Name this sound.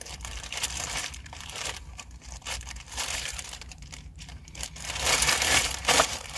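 plastic bag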